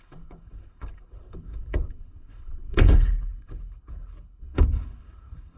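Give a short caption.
A person moving about and settling into a truck-bed camper: a string of knocks and thumps.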